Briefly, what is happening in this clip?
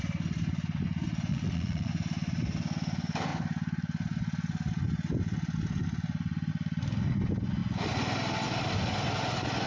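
Honda 7 hp single-cylinder petrol engine of a walk-behind power weeder running steadily under load, driving a front reaper cutter bar through standing grass.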